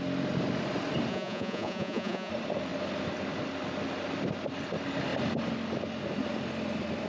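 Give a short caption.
BMW R1250GS boxer-twin motorcycle being ridden.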